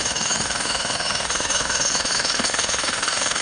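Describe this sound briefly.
Jackhammer hammering rock continuously in a rapid, even rattle.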